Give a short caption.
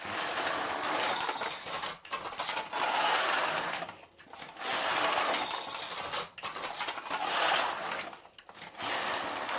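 Passap Duomatic 80 knitting machine being worked, its lock carriage sliding across the double needle bed with a rattling clatter of needles on each pass. The first passes are quieter and uneven.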